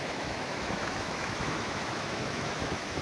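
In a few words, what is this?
ocean waves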